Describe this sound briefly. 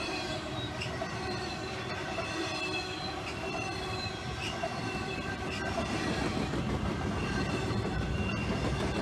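Double-stack intermodal freight train's well cars rolling past: a steady rumble of steel wheels on rail, clickety-clack over the joints, and high-pitched wheel squeal coming and going.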